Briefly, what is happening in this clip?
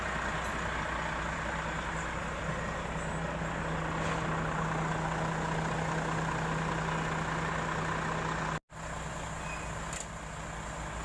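Diesel engine of a container prime mover idling steadily with a constant low hum.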